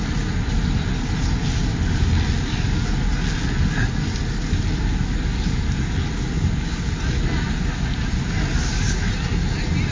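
Steady low outdoor rumble of open-air city ambience, with faint voices of people nearby.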